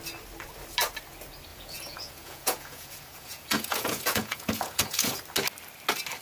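A mattock chopping into a hard, dry clay wall, making sharp knocks. There are two single strikes, then a quick run of strikes from about halfway through.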